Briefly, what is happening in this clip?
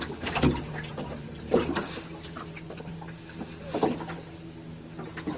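Water slapping and lapping against the hull of a small boat in short irregular splashes, over a steady low hum.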